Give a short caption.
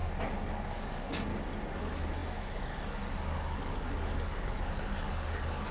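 Hand pallet truck loaded with a steel drum rolling over a concrete floor, its wheels giving a steady rumble over a constant low hum.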